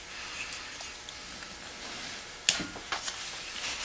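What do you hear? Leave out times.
Carving knife with a modified Mora blade paring small shavings off a basswood figurine: a few short, crisp slicing cuts.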